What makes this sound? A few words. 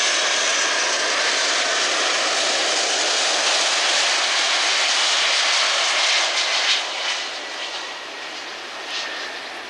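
jet airliner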